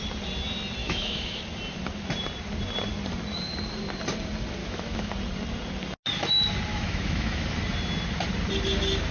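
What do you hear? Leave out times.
Street ambience of traffic on a wet road: a steady noise of tyres and engines.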